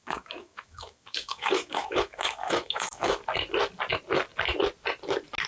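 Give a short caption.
Close-miked eating.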